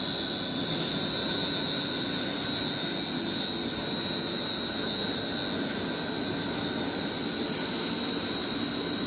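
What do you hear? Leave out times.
Cable-making machinery running steadily.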